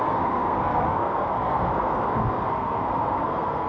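Hurricane wind and heavy rain, a loud steady rush of noise with wind buffeting the microphone.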